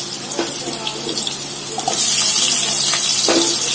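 Raw potato chunks sizzling in hot oil in a kadai as pieces are dropped in one after another. The hiss grows louder about two seconds in as more potato goes into the pan, with a few light knocks as pieces land.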